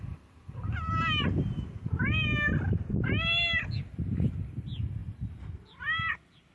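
A domestic cat meowing loudly: four long meows, three close together and a last one after a short pause. A low rumbling noise runs underneath.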